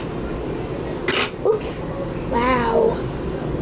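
Two sharp knocks about half a second apart, like dishes or a food container being handled at the table, then a short call that rises and falls in pitch.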